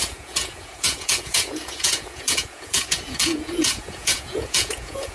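A child beatboxing: sharp, hissy mouth clicks keeping a steady beat of about two a second, with a few short hummed vocal notes between them.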